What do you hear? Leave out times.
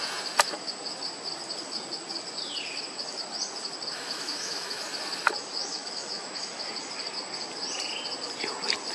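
Steady insect chorus.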